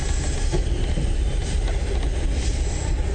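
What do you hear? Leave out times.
Running noise heard aboard a KiHa 30/KiHa 37 diesel railcar pair under way: a steady low rumble of engine and wheels on rail, with a hiss in the upper range that swells and fades.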